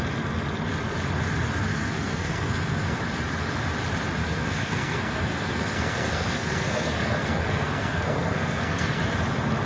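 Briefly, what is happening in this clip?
Steady road and wind noise of a moving car, heard from inside the cabin: tyre rumble with a rushing hiss over it, with no clear change throughout.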